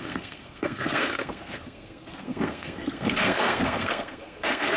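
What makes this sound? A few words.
chopping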